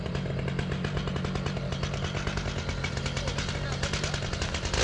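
Two-stroke chainsaw engine running steadily with an even, rapid pulsing. A loud voice cuts in at the very end.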